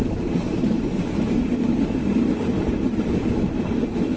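Passenger train running along the track, heard from aboard the moving coach: a steady, low running noise of wheels on rails.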